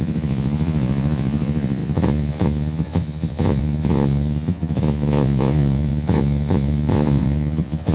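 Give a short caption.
Yamaha motorcycle engine running steadily at a low, even beat.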